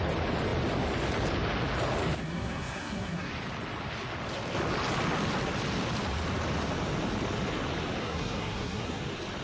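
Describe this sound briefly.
Loud, continuous rumble and roar of a train smashing into a Renault Espace on a level crossing, with debris scattering.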